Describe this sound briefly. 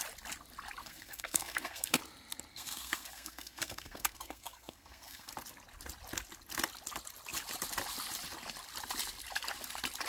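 Shallow muddy water sloshing and splashing in irregular bursts as hands and feet churn through it, grabbing at fish.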